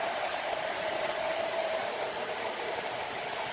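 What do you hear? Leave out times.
Horizontal band sawmill running.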